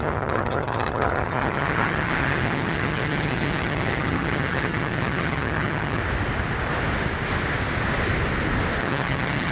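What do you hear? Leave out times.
Electric motor and propeller of a Max-Thrust Lightning 1500 RC glider heard from a camera on board.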